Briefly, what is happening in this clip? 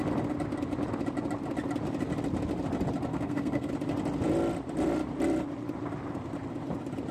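Quad bike engine running steadily under way through sand, its tone wavering a little, over heavy rushing noise.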